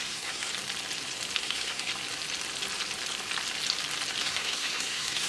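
Flour-coated chicken pieces deep-frying in hot oil in a wok: a steady sizzle with dense, fine crackling.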